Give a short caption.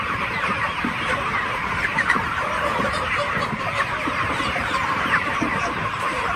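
A large flock of 40-day-old chickens clucking all together in a dense, continuous chatter at feeding time.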